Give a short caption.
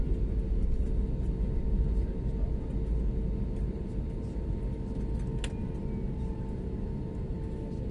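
Airliner cabin noise on the ground: a steady low rumble of the running jet engines heard from inside the cabin.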